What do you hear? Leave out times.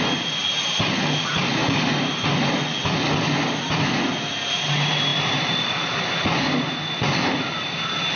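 Twin jet engines of a jet-powered drag truck running.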